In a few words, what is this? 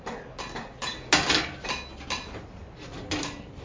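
metal parts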